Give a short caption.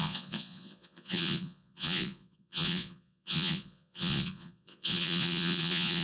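Electric food processor chopping soaked dates: the motor is pulsed in about half a dozen short bursts.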